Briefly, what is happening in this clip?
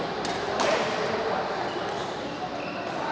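Doubles badminton rally in a large echoing hall: repeated sharp cracks of rackets hitting the shuttlecock and short high squeaks of shoes on the court mat, over a steady babble of voices.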